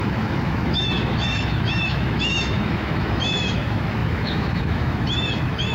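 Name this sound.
bird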